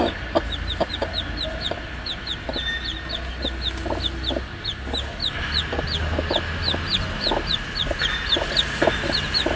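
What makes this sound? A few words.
chicken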